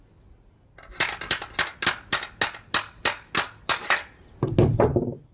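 Ratchet wrench clicking in about a dozen sharp, evenly spaced clicks, roughly three a second, as an exhaust clamp nut is tightened. A lower, quicker rattle follows near the end.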